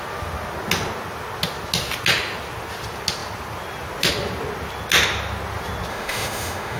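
Hands tapping and slapping on a thick glass pane: about eight irregular knocks, the loudest two near the middle and about two-thirds of the way through.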